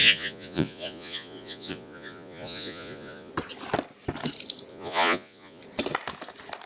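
Trading cards being handled and slid apart: faint, scattered clicks and scrapes of card stock, with a brief sliding hiss about two and a half seconds in and a slightly louder scrape later.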